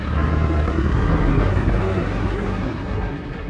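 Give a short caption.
A loud low rumble.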